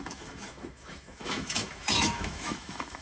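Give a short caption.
Hands rummaging through a pile of debris of boards, broken ceiling tiles and glass: scattered knocks, scrapes and clinks as pieces shift.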